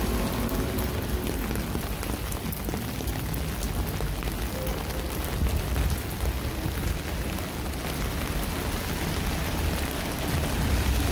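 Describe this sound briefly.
Rain falling on wet city pavement.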